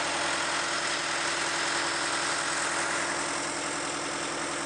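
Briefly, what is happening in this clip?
The engine of a cable-tool drill rig idling steadily.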